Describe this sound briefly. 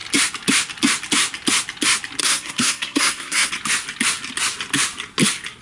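Hand trigger spray bottle misting plant-stimulant (Epin) solution onto seed-tray soil.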